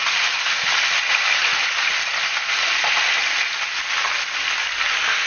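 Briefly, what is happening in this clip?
Whole fish, scales left on, sizzling in hot oil in a frying pan.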